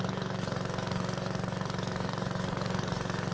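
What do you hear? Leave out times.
Small single-cylinder engine of a PowerSmart self-propelled walk-behind lawn mower running steadily while mowing grass. The engine note shifts abruptly in pitch and level a few times.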